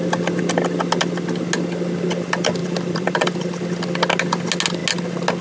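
Scattered small clicks and taps of a potentiometer's wire leads being fastened into an inverter's control terminal block, over a faint steady hum.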